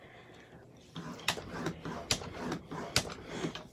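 Paper trimmer's scoring blade drawn along its track over cardstock, a few faint scraping strokes back and forth starting about a second in, scoring a fold line.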